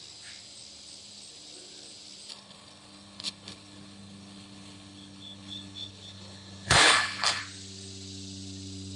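A single shot from a Christensen Arms Ranger 22 bolt-action .22 LR rifle about six and a half seconds in: one sharp crack that dies away quickly, followed about half a second later by a second, fainter crack. A faint steady low hum runs underneath.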